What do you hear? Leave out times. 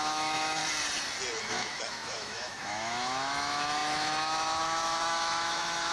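Small petrol engine of a power cutting tool used to cut back greenery, revved in short bursts, climbing in pitch and dropping back.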